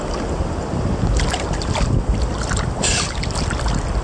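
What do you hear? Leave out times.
Sea water lapping and sloshing right at the microphone, with a steady low rumble of water and wind.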